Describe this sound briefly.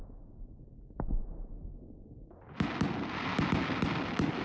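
Fireworks: a few separate booms from distant aerial shells, each trailing off in a rumble.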